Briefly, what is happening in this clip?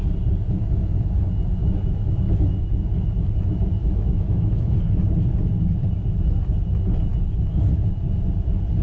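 Wuppertal Schwebebahn suspended monorail car running along its overhead rail, heard from on board: a steady low rumble with a faint high whine and a few light clicks.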